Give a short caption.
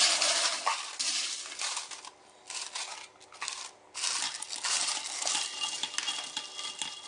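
Ice cubes clinking and splashing as they are poured into a glass pitcher of tamarind water.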